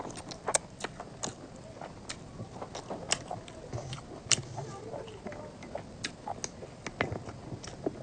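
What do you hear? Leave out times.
Chewing and mouth sounds of a person eating chicken curry and rice by hand: irregular wet clicks and smacks.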